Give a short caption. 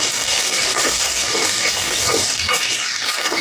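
Stuffed capsicums frying and sizzling in hot oil in an aluminium pressure cooker, with a spoon stirring and scraping against the metal and clicking now and then.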